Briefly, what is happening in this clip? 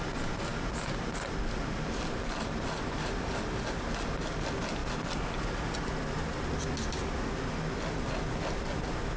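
Oil-paint brush working on a stretched canvas.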